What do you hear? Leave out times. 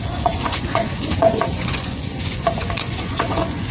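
Knife slicing a peeled hog plum (amra) by hand, thin slices dropping into a stainless steel bowl: irregular light clicks, some with a brief metallic ring.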